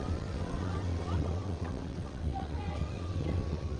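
Wind buffeting a phone microphone as it swings through the air on a fairground ride, a steady low rumble, with faint voices in the background.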